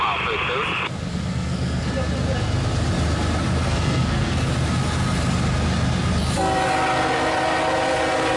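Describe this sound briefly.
CSX freight train approaching and passing.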